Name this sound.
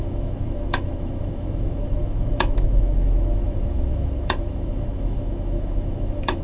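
computer clicks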